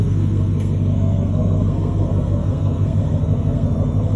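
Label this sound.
truck engine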